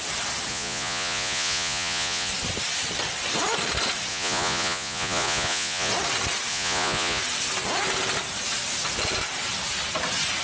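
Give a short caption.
Steady hissing of yoga ball molding machinery.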